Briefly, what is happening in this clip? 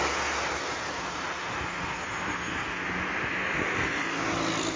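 Road traffic.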